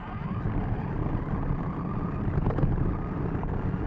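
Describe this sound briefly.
RC car driving over pavement, heard from on board: a steady rumble of its wheels on the road with a motor whine that rises and falls in pitch with its speed.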